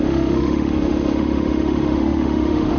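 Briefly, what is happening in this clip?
Honda XLR250 enduro motorcycle's single-cylinder four-stroke engine running under way, the revs held steady for stretches and dropping briefly several times.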